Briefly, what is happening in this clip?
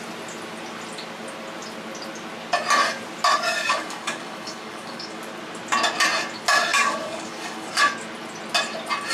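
Metal spoon scraping across a frying pan while scooping out sautéed onions: short scrapes come in clusters, with a steady low sizzle from the hot pan just taken off the flame.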